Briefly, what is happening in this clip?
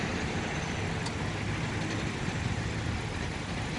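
Slow road traffic: cars rolling past at low speed, their engines and tyres making a steady rumble.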